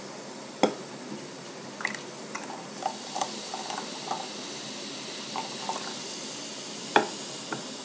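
Irregular small pops and ticks from bubbles bursting at the surface of the frothy hydrogen peroxide and potassium permanganate mixture in a glass beaker, as oxygen comes off the slowing reaction that forms manganese dioxide. Two sharper pops stand out, about half a second in and again late on.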